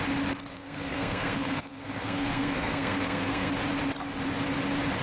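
Steady fan hum and hiss with a low steady drone, broken by a few mouse clicks: a quick cluster just under a second in, then single clicks near two and four seconds.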